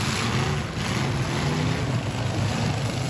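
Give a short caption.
Demolition derby cars' V8 engines revving and easing off as they manoeuvre.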